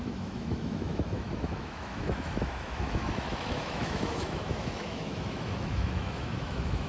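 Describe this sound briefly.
Traffic on a multi-lane city street, cars and vans passing with a few louder swells, under wind rumbling on the microphone.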